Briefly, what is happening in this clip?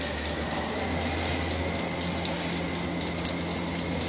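Rotary milking parlour machinery running.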